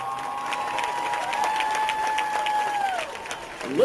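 Crowd applauding and cheering, with clapping and long held high whoops above it that die away a little after three seconds in.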